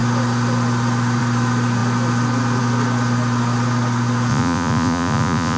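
Encore29 coffee machine running as it prepares a drink into a paper cup: a steady low hum with a hiss, which cuts off suddenly just before the end.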